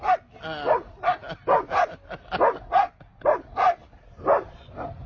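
A dog barking in a quick run of short, pitched barks, about three a second, with a brief pause about four seconds in.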